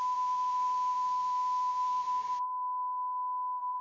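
Television test-pattern tone: one steady, loud, high beep at a single unchanging pitch. A faint hiss beneath it cuts out a little past halfway, leaving the tone alone.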